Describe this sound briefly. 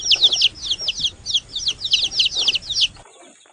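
Chickens and chicks calling.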